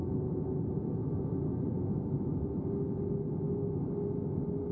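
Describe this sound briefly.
Airbus A321-231 cabin noise in flight, heard at a window seat: the steady roar of airflow and the IAE V2500 turbofans, with one steady engine hum running through it.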